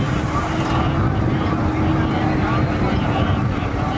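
Busy city street ambience: steady traffic noise from car engines mixed with a crowd of indistinct voices, with a steady low hum that holds for about three seconds.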